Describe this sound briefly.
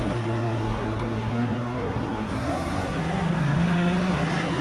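Steady highway traffic noise from vehicles going past.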